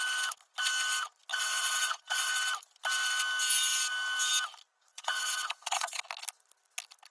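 A turning chisel cutting a wooden screwdriver handle spinning on a wood lathe, in about five separate passes, each a scrape with a steady whine, with short silences between them as the tool comes off the wood. From about five and a half seconds in there are only short, scattered scrapes.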